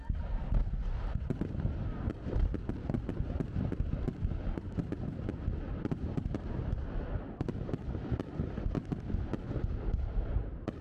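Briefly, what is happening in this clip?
Aerial fireworks going off in a dense, continuous barrage of rapid pops, crackles and bangs.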